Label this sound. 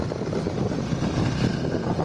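motorcycle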